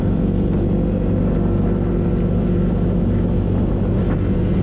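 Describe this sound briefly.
Honda PCX150 scooter's single-cylinder engine running steadily at cruising speed, with wind rushing over the microphone.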